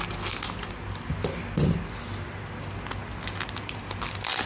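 Scissors snipping the top off a foil trading-card booster pack, a few sharp clicks, then a short soft knock as they are set down on the playmat. Near the end, a brief crinkle of the foil wrapper as the pack is pulled open.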